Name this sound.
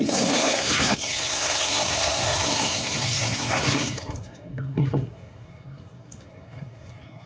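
running water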